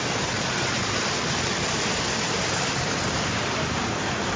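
Steady rushing rumble of a model train running on the layout's metal track.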